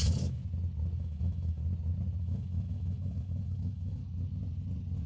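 A car engine running with a deep, low rumble that rises and falls slightly, after a short burst of noise in the first half second.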